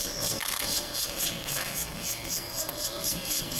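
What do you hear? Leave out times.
Camera shutter firing.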